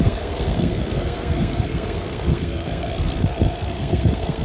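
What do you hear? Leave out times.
Wind buffeting the microphone of a phone carried on a moving bicycle: an irregular low rumble of gusts.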